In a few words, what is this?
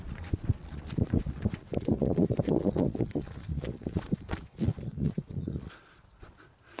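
footsteps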